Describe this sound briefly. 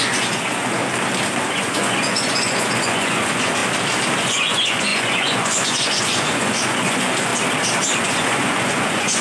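Budgerigars giving scattered short, high chirps over a steady hiss.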